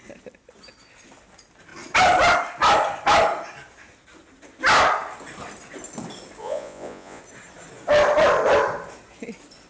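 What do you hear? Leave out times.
Dogs barking in short, sharp barks.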